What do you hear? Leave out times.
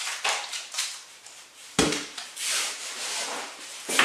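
Green painter's tape being ripped off the glued joints of a pink foam kayak hull and crumpled in the hands, in a series of short noisy rips and rustles.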